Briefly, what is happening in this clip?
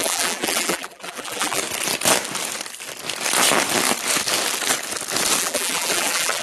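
Plastic packaging crinkling and rustling in hand: a grey poly mailer bag and the clear plastic wrap of a headrest pillow are opened and pulled about, in a run of louder surges.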